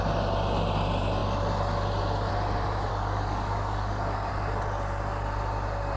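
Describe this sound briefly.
Kubota L4708 tractor's 47-horsepower four-cylinder diesel engine running steadily under load while pushing soil with a front blade and drawing a disc ridger, fading slowly as the tractor moves away.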